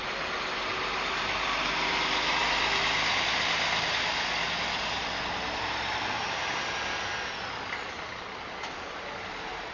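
Large tour coach driving off close by, its diesel engine running under a loud rush of noise. It is loudest a few seconds in and fades as the coach moves away down the street.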